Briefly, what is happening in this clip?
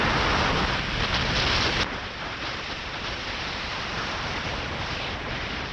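Airflow rushing over the microphone of a camera mounted on a hang glider in flight: a steady, rumbling wind noise.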